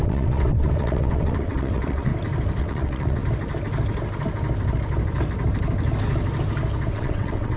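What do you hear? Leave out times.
Boat engine running steadily with a low rumble.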